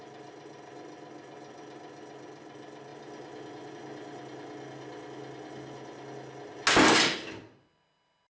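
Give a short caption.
Hydraulic press humming steadily as it loads a steel scissor jack.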